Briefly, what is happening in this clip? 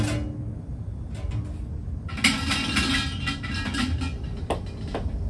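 Shinto shrine bell (suzu) shaken by its rope.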